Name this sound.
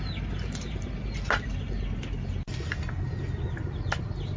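knocks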